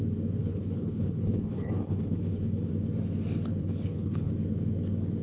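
A steady low hum, with faint rustles and a few light ticks of fingers handling a small paper label.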